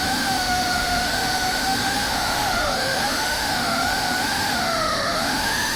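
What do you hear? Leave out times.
FPV drone's electric motors and propellers whining loudly as it flies.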